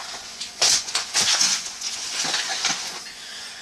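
Rustling and light handling noises as a nylon backpack is moved about, with one louder rustle about a second in.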